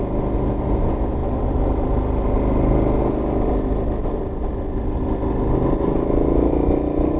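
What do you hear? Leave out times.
KTM 1290 Super Adventure S V-twin engine under way, its pitch rising again and again as it accelerates out of bends and dropping at each gear change or roll-off, over a steady low rumble of wind noise.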